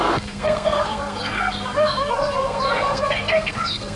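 Several birds calling in a forest, starting about half a second in: many short rising and falling chirps and whistles over a repeated lower warbling call.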